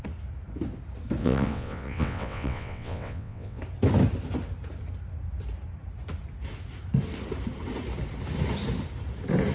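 Empty cardboard boxes set down and dropped into the chamber of a vertical cardboard baler: several dull thuds, the loudest about three and a half seconds in, with footsteps on a concrete floor over a steady low hum.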